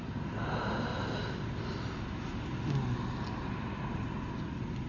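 Bus engine and road noise heard from inside the bus: a steady low rumble.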